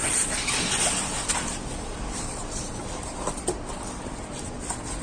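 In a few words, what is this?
cardboard cards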